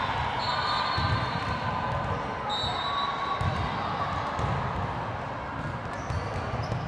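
A ball thudding and sneakers giving short high squeaks on a gym floor during play, over a steady murmur of spectators' voices.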